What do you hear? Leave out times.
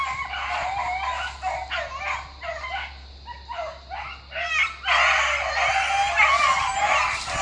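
A pack of beagles baying together in a dense, overlapping chorus. After a brief lull, single dogs give separate cries.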